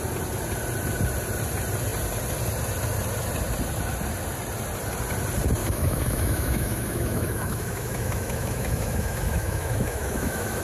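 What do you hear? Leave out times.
2009 Dodge Dakota pickup's engine running steadily at idle under the open hood.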